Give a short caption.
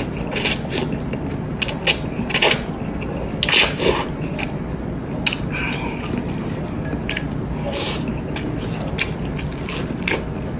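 Close-miked eating sounds.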